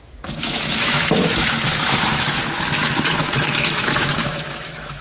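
Hot cooking water poured from a stockpot through a stainless steel colander into a sink, draining boiled red potatoes: a splashing rush that starts about half a second in and tapers off toward the end, with a brief knock about one and a half seconds in.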